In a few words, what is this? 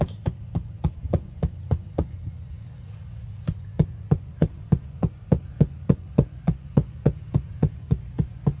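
hammer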